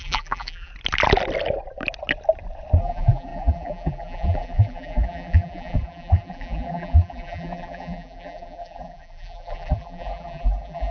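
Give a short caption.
Shallow seawater around a camera: faint sloshing above the surface.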